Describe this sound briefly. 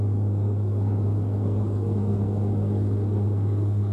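De Havilland Canada Dash 8 Q400's Pratt & Whitney PW150A turboprops and six-bladed propellers at takeoff power during the takeoff roll, heard from a cabin seat beside the propeller.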